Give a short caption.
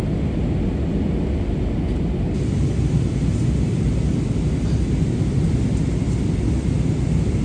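Airbus A320 cabin noise.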